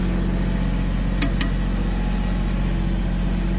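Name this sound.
tractor engine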